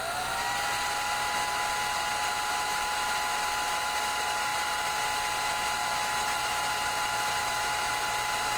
Sound effects > Objects / House appliances
MACHAppl-Blue Snowball Microphone Hair Dryer, Turn On, Run, Turn Off, Low Nicholas Judy TDC
A hair dryer turning on, running at low and turning off.